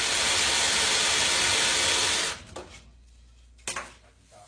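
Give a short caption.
Wood being sanded by hand: sandpaper rubbing in quick back-and-forth strokes.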